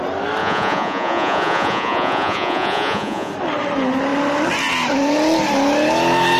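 A rally car sliding sideways through a bend. Its engine revs climb and fall in quick repeated surges, then rise more steadily near the end, with skidding tyres squealing.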